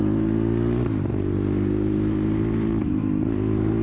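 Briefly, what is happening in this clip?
Dirt bike with a loud exhaust being ridden.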